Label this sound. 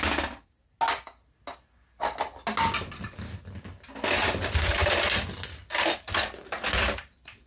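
toy handling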